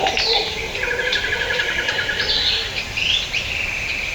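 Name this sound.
howler monkey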